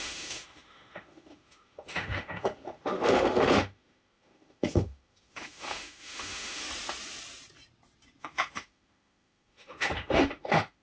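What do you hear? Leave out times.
3D-printed plastic terrain tiles clacking and knocking against each other as they are handled and fitted together, a dozen or so sharp knocks at irregular intervals.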